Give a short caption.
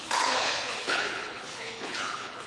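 Pickleball paddles hitting a plastic ball during a doubles rally.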